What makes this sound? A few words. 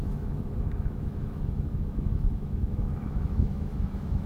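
wind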